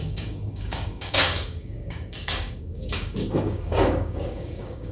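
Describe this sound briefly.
Handling of rubber party balloons being fixed to a wooden cabinet: scattered short rustles and knocks.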